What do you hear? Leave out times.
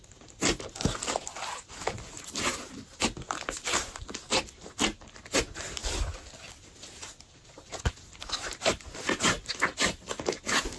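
Glossy slime being kneaded and stretched by hand, giving irregular sticky pops, clicks and crackles, with two brief lulls.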